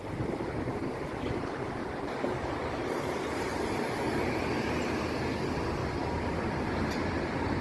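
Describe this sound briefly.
Road traffic on a busy city street: cars and buses passing in a steady wash of noise.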